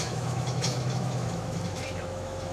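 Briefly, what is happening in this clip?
Inside a bus on the move: the engine and drivetrain run with a whine that drifts up and down with speed.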